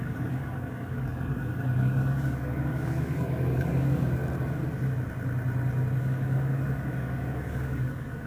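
Mercedes-Benz Citaro city bus engine running with the bus standing still, a steady low drone that swells about one and a half seconds in and eases off again near the end.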